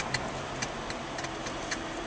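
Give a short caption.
Car driving along a city street, heard from inside the cabin: a steady engine and road-noise hum with scattered light clicks and ticks.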